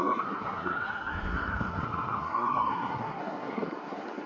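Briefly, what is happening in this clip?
Emergency vehicle siren.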